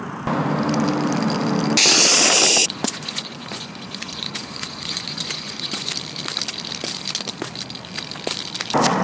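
Small wooden toy engine's wheels rolling over rough concrete, a scatter of small gritty clicks and ticks. Before that, about one and a half seconds in, a loud hiss lasts about a second.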